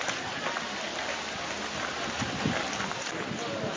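Indistinct voices of a group of people talking, with scattered footsteps on gravel.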